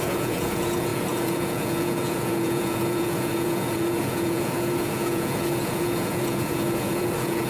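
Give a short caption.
Airbus A320 cabin noise with the CFM56 engines at low power while taxiing: a steady rumble and hiss.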